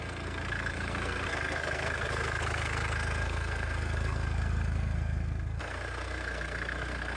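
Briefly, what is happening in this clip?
Mitsubishi Delica van's engine running.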